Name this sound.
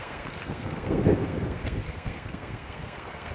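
wind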